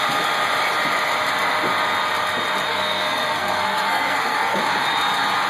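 HO-scale model freight trains running on a layout: a steady whirring hum with a few faint, irregular clicks.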